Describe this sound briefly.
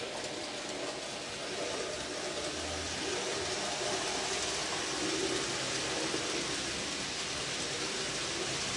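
N-gauge model train running along the track.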